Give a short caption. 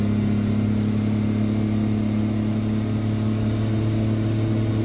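Yamaha 200 hp outboard engine pulling the boat up to speed, its revs climbing steadily from about 3,100 to 4,700 rpm. It is still turning the old 15 x 17 prop, which holds the engine's revs below its sweet spot.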